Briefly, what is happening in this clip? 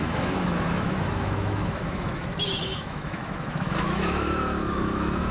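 Motorcycle engine running as the bike rides along a road, with wind and road noise and other traffic passing.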